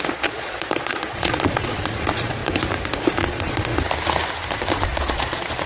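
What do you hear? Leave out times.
Light rain pattering: a steady hiss with many irregular small drips and taps on surfaces.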